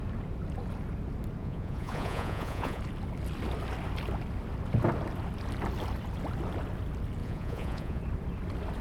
興海漁港, Manzhou Township - Pier area at fishing port
Pier area at fishing port, birds sound, Pier area at fishing port, Fishing boat returns to the dock, tide
Zoom H2n MS+XY